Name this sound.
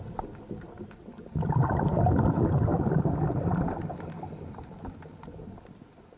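scuba bubbles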